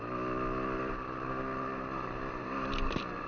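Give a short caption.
Dirt bike engine heard from on board, revving up and shifting through the gears, holding high revs.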